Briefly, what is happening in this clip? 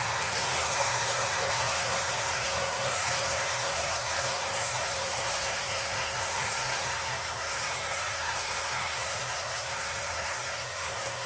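Farm tractor engine running steadily under load as it pulls a disc harrow through the stubble, with an even low pulsing beat. It fades slowly as the tractor moves away.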